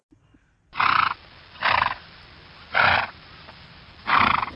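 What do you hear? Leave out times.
Horses.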